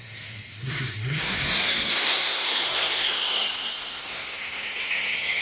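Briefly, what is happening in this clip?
Pulling tractor's engine running at full throttle as it drags the weight sled down the track. The sound drops back briefly.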